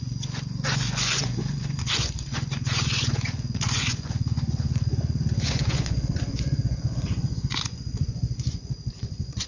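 A knife cutting into and stripping the husks off a fresh bamboo shoot: a sharp click at the start, then a string of short scraping and tearing strokes. A steady low drone runs underneath.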